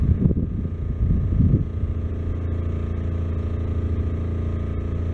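An engine idling steadily with a low hum, and wind buffeting the microphone during the first two seconds. A small click comes near the end.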